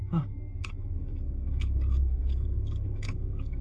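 A person chewing a small pink candy, with scattered short wet mouth clicks, over a steady low hum.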